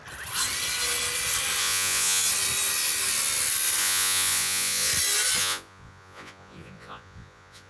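Circular saw cutting through a wooden 4x4 post, running loud for about six seconds and then stopping abruptly. A few light knocks follow.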